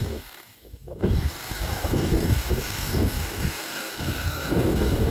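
A corded electric knife runs steadily as it trims the seat's foam cushion, starting about half a second in.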